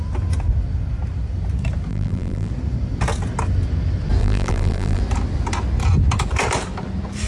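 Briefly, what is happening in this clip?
Clicks, clanks and rattles of a portable mobility scooter's plastic and metal sections being set down and latched together.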